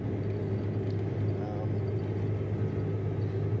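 John Deere 9420 tractor's six-cylinder diesel engine running steadily under load with a low drone, heard inside the cab while the tractor pulls a seven-shank ripper.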